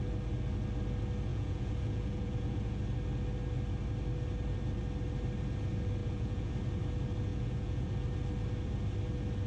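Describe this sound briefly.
Bell 407 helicopter in steady flight: the constant low drone of its rotor and single turboshaft engine, with a steady whine held throughout.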